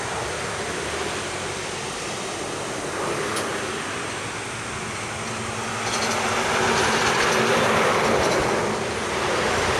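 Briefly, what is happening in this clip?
Road traffic.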